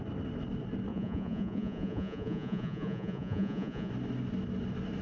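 Passenger ferry's engines droning steadily while under way, a low hum with a thin high whine above it over a wash of noise.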